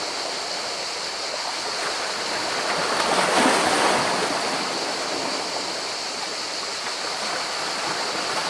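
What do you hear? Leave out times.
Sea waves washing in among rocks.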